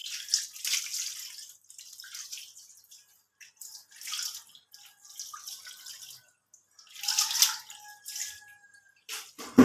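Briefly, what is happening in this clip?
Water poured from a scoop over a wet puppy, splashing onto the tiled floor in several separate pours.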